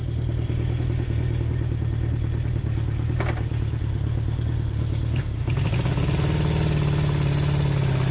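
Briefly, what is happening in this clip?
Honda CB750 Four's air-cooled inline-four engine running through its exhaust, idling steadily.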